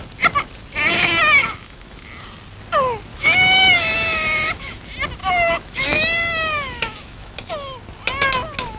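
An animal calling: about five drawn-out, high-pitched calls, each up to about a second long, some arching and some sliding down in pitch, with light clicks near the start and in the last second.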